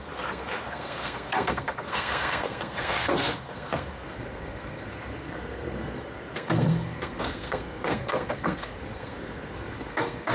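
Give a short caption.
Insects chirring steadily in a high, unbroken drone, with irregular knocks and short clatters scattered through, a few of them sharp and loud.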